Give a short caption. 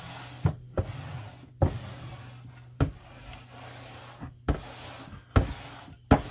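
A bat is rolled back and forth across marine carpet laid on an aluminum boat lid, pressing the rubber-backed carpet into the contact cement.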